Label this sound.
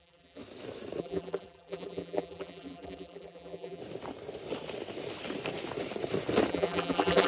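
footsteps in snow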